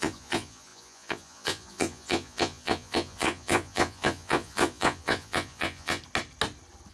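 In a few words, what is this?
bamboo chopping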